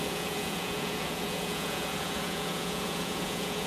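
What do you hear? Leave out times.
Electric woodworking sanders running.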